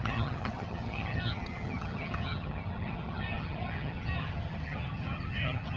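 Distant, scattered voices of players and spectators at a ball field, none close enough to make out, over a steady low wind rumble on the microphone.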